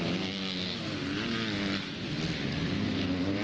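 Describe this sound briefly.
Several motocross bikes racing, their engines revving up and down over and over as they accelerate, with more than one engine heard at once.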